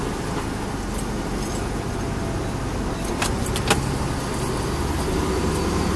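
Volvo VM truck's diesel engine running steadily at low speed, heard from inside the cab as a low rumble, with the cab rattling on a rough dirt road. A few sharp rattling clicks come about three to three and a half seconds in.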